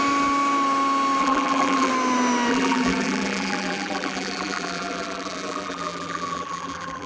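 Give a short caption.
Motor of a Sujata Powermatic Plus 900-watt juicer mixer grinder spinning its centrifugal juicer basket at speed with a steady high whine.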